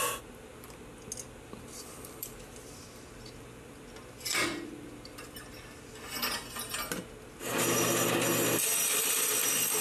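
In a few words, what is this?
band saw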